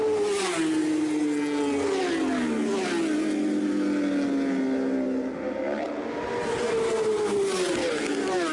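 Racing superbikes at high revs passing one after another, engine pitch dropping as each goes by and rising again as the next approaches.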